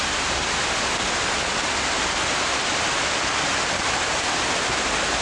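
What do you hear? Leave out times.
Waterfall water rushing steadily, an even hiss that grows slightly louder.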